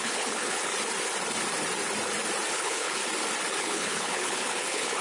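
Waterfall running low, its thin streams splashing down stepped rock ledges into a pool: a steady, even rush of falling water.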